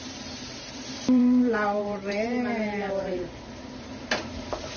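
Onion rings, garlic and bay leaves frying in hot oil in a wok, a light sizzle, broken for about two seconds by a drawn-out vocal sound. A utensil clicks against the pan about four seconds in, and the sizzle returns.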